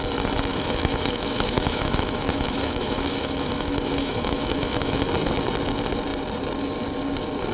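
Shielded metal arc (stick) welding with a 1/8-inch 7018 electrode, the arc burning as a fill pass is dragged slowly along a plate groove: a steady, even crackle with no breaks.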